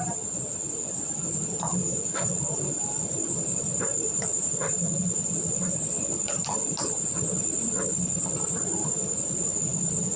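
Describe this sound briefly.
A few faint, scattered clicks and taps as small stones and a plastic glue bottle are handled on cloth, over a steady high-pitched tone and low room noise.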